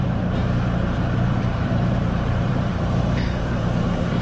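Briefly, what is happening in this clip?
Steady roar and low hum of a commercial wok range: high-flame gas burners and the kitchen's ventilation running together, with a couple of faint metal clinks from a ladle on a wok.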